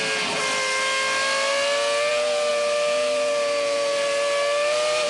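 Onboard sound of a BAR Honda Formula 1 car's Honda V10 engine running at high revs under power, its pitch held nearly steady, rising a little and then dipping slightly near the end.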